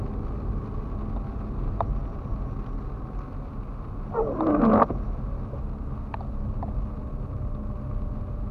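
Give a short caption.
Car windscreen wipers on an intermittent setting, heard from inside the cabin.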